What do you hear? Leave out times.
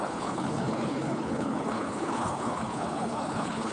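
Fire engines and an ambulance on emergency runs, German two-tone sirens sounding with their engines and road noise.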